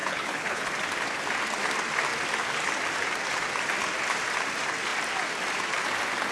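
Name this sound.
applause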